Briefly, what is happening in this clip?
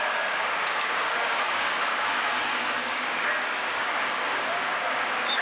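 A car in motion, heard from inside the cabin: steady engine and road noise at cruising speed.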